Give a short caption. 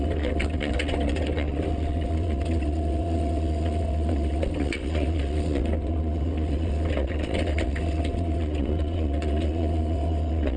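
Bobcat E50 mini excavator's diesel engine running steadily as the machine tracks and works.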